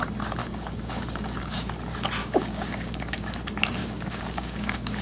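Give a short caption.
Miniature pinscher puppies about five weeks old chewing and crunching solid food from a shared bowl, with faint scattered clicks.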